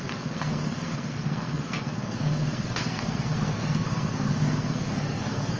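Steady outdoor background hiss with a low hum that comes and goes. Four sharp clicks or ticks fall in the first half, the loudest just past the middle of that stretch.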